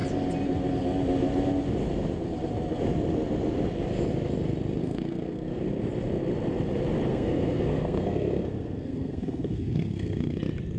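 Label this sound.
motorcycle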